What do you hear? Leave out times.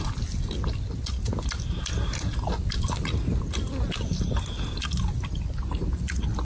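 A person chewing and crunching pieces of a large spider close to the microphone: many small, sharp crunches scattered throughout over a quiet background.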